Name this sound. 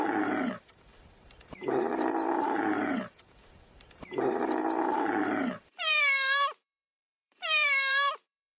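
animals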